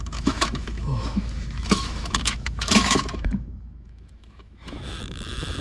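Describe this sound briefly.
Handling noise of a freshly caught halibut on a kayak deck: a string of sharp clicks, knocks and scrapes of metal gear, a stringer and a lip-gripper, over a low steady rumble.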